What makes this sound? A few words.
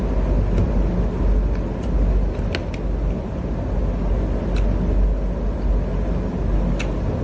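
rumble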